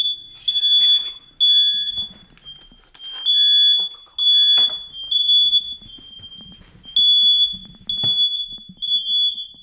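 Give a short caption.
Smoke alarm sounding: loud, high-pitched beeping in bursts, set off by smoke from paper burned under it with a lighter.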